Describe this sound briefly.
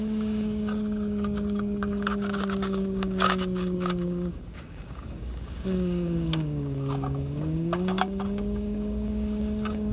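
Imitation excavator engine sound.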